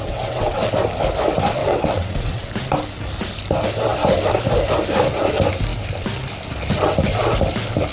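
Wooden spoon stirring and scraping around a pot of melted sugar as a cube of butter melts into it, sizzling, for a caramel sauce; irregular scrapes with a sharper knock about three seconds in.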